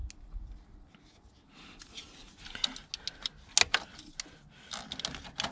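Handling noise of a battery cable's ring terminal being worked onto the main power bolt in a car's under-hood fuse box: a string of small clicks and rattles, starting about one and a half seconds in.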